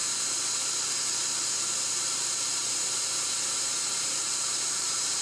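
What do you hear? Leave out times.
Dental treatment equipment running without pause through a laser root canal: a loud, even hiss strongest in the high range, with several faint steady whining tones under it.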